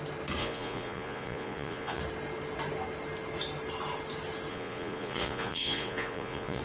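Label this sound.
dishes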